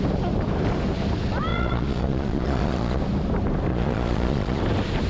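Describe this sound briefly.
Heavy wind buffeting on the microphone and rushing water as an inflatable towed ride speeds across the sea through its spray.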